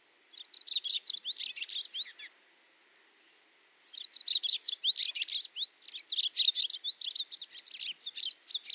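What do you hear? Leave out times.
Small songbirds singing.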